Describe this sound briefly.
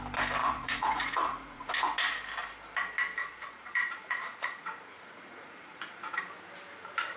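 Stainless steel idli stand plates clinking and clattering against each other and the centre rod as they are handled and stacked.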